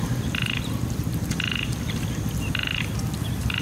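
A frog calling faintly: four short croaks about a second apart.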